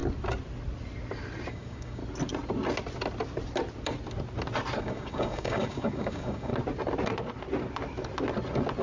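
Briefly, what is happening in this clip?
A small ratcheting wrench with a Torx bit clicking in quick bursts as the screws holding a mass air flow sensor are backed out. Metal tool handling rattles come between the bursts.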